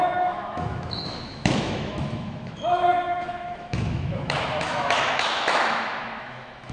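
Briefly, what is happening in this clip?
Indoor volleyball being played in a large, echoing gym: sharp smacks of hands on the ball and the ball hitting the hardwood floor, with short high shoe squeaks.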